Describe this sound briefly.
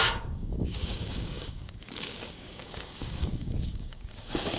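Rubbish being rummaged in a dumpster: bags and trash crinkling and rustling.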